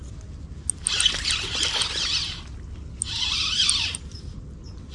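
Fishing reel being cranked in three separate bursts of about a second each, a gritty whirring retrieve, over a steady low rumble.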